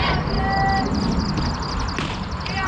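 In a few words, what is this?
catcher's mitt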